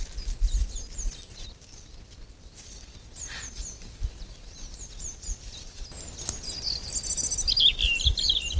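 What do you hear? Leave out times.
Wild songbirds singing: repeated short, high-pitched phrases of chirps and trills, several times over, above a low steady rumble of outdoor noise.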